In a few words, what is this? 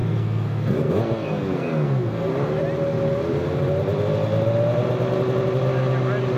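race car engines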